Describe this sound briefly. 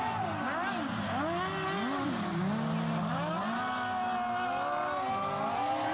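Several speedway sidecar outfits racing, their motorcycle engines revving hard up and down as they power around the track.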